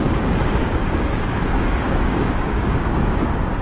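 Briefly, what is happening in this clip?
Yamaha MT-15's 155 cc single-cylinder engine through its stock exhaust, running at cruising speed under wind and road noise. The revs ease off and pick up again a few times.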